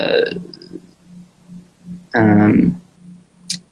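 Conversational speech over a video call: a phrase trailing off at the start, a short voiced hesitation sound about two and a half seconds in, and a single brief click near the end.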